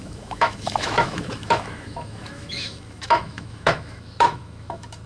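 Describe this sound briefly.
Hand tools knocking on a wooden drum shell as it is being worked.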